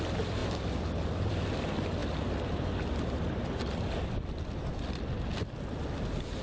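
Wind buffeting the microphone in a steady low rumble, with a few brief crackles of plastic bags being handled over a bucket.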